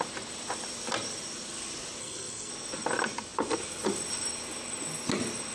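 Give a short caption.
Plastic engine-bay fuse box cover of a Hyundai Creta being handled and pressed shut: scattered light plastic clicks and knocks.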